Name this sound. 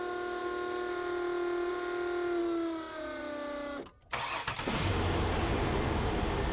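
oil pump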